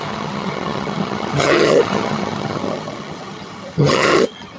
Caleta Portales - Sea Lion
Sea Lion screaming at the port "Caleta Portales" close to Valparaiso.
Recording during the workshop "A Media Voz" by Andres Barrera.
MS Setup Schoeps CCM41+CCM8 in a Zephyx Cinela Windscreen